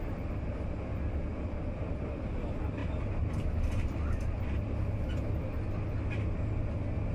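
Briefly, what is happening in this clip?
Inside a moving bus at highway speed: a steady low rumble of engine and road noise.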